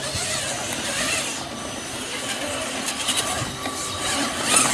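Whir of the small electric motors and gearboxes of radio-controlled scale trucks crawling over a dirt course, with indistinct voices in the background.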